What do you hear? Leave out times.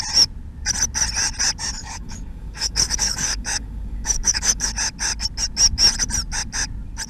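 Nest-box tit chicks begging: a constant high-pitched, rapid chittering of many overlapping calls.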